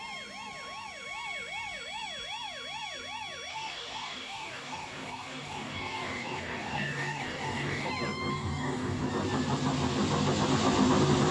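Emergency vehicle siren sounding a fast rise-and-fall warble, about two and a half cycles a second, over a steady tone. Its pitch drops about six and a half seconds in as it passes. It then fades under a rising rushing rumble of vehicle noise that is loudest near the end.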